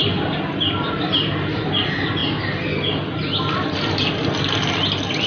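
Water pouring from a plastic jug into an aluminium pot of raw red lentils and vegetables, a soft splashing hiss that comes in about halfway through. Small birds chirp throughout, short high falling chirps a couple of times a second.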